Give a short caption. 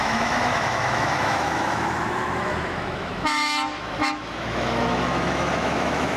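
Heavy diesel trucks driving past one after another, their engines running under load as they pull away.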